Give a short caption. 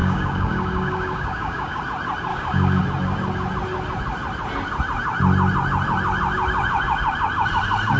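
Emergency vehicle siren wailing in a fast, repeating yelp.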